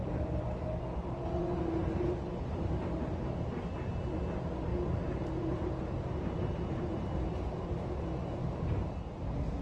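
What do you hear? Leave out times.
Inside a moving DFW Skylink automated people-mover train: steady rumble of the running gear under a constant motor whine.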